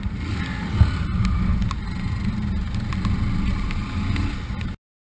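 Motorcycle engine running at low speed, with the hiss of tyres on a wet road. The sound cuts off suddenly about four and a half seconds in.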